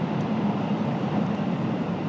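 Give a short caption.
Running noise inside the passenger cabin of an N700A Shinkansen car travelling along the line: a steady low rumble and rush.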